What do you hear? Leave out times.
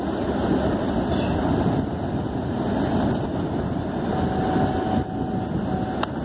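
Freight cars of a Norfolk Southern train rolling across a stone arch bridge: a steady noise of wheels on rail.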